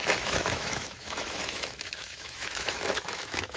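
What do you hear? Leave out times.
Newspaper crumpling and crackling as hands pull apart and unfold the sheets wrapped around an object, in quick irregular rustles.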